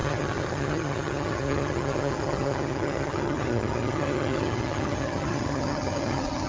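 A Liebherr crawler dozer's diesel engine running under load as the machine pushes a heap of soil with its blade. It is a steady low drone with a faint high whine above it.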